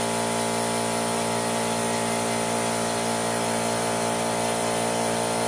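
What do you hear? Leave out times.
Air compressor motor running steadily while a garden tractor tire is topped up with air after its liquid ballast fill.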